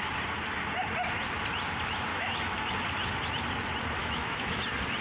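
Birds chirping, with many short downward chirps, over a steady low rumble from the CNG DEMU train approaching in the distance.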